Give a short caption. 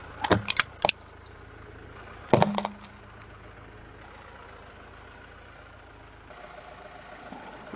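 Objects cracking and crunching as a car tyre rolls over them.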